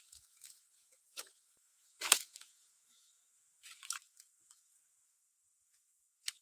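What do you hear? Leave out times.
Dry leaves and twigs rustling and crunching in short irregular bursts, like footsteps through leaf litter.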